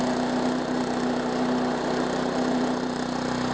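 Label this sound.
lawn mower engine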